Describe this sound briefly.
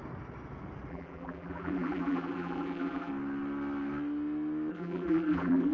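Honda CBR125R single-cylinder engine running under way, with a steady rush of wind and road noise. The engine goes quieter while the bike slows for a turn.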